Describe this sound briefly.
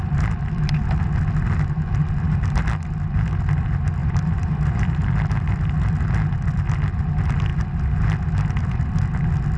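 Motor vehicle driving through a road tunnel: a steady, loud low rumble of engine and tyre noise, broken by many short thumps.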